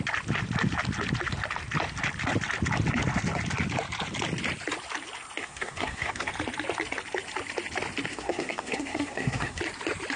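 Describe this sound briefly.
A hooked barbel (sharptooth catfish) thrashing at the water's surface on the line.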